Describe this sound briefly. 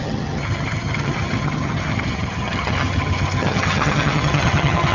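Royal Enfield motorcycle engine running.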